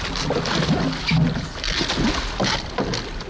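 Sea water splashing against the side of a fishing boat as a hooked fish is brought to the hull, with irregular splashes and one louder hit about one and a half seconds in.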